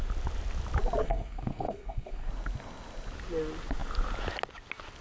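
Stream water heard through a submerged camera: a muffled low rumble and gurgle, with scattered knocks and clicks.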